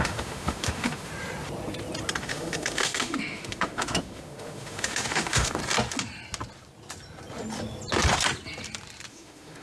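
Wooden siding boards being pried off a house wall with a bar: an irregular run of sharp cracks, creaks and knocks as the wood splits and the nails give, the loudest and longest crack about seven and a half seconds in.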